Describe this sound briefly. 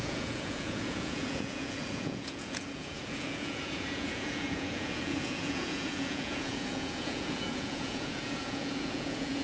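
BNSF double-stack container freight train rolling steadily past on its rails.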